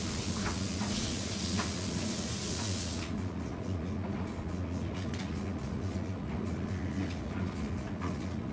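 Siemens front-loading washing machine running, its drum turning a load of laundry with a steady low hum. A hiss runs alongside it and cuts off suddenly about three seconds in, leaving the hum and a few light clicks.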